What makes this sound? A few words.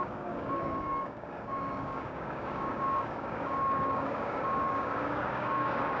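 reversing alarm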